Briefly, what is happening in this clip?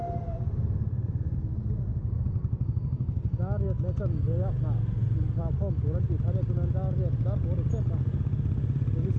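A vehicle engine running steadily, with road noise, as the vehicle travels along a street.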